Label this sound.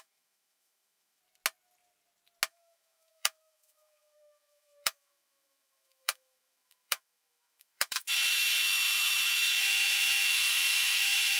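drill press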